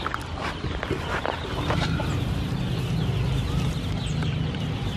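Chickens clucking, with a few short clucks in the first two seconds, over a steady low rumble.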